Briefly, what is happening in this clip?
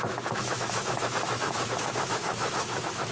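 Hot oil sizzling and crackling around small doughnut balls as they deep-fry, with a wire skimmer scraping and knocking.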